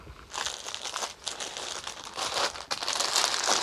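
Clear plastic saree packaging crinkling and crackling as it is handled. The crackling starts about half a second in and grows louder toward the end.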